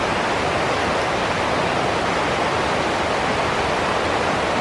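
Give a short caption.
River water rushing and splashing over a small rocky cascade into rapids, a steady, unbroken rushing noise.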